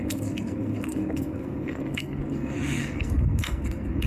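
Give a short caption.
Close-up chewing and mouth sounds of someone eating rice and pork sisig, many small wet clicks and smacks throughout, over a steady low hum.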